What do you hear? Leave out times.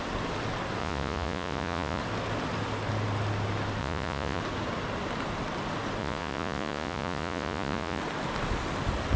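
Steady hiss of rushing water.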